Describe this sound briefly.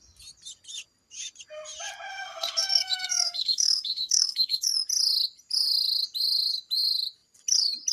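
Jongkangan birds calling, a wild one beside a caged one: several fast runs of high, repeated down-slurred chirps, with lower whistled notes between them.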